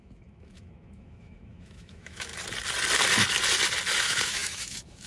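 Paper food packaging crinkling and rustling for about three seconds, starting about one and a half seconds in.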